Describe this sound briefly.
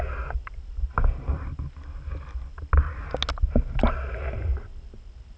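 Sound picked up by a camera held underwater.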